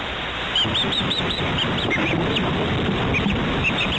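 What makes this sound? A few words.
bird chicks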